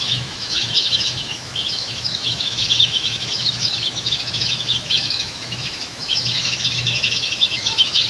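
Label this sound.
birds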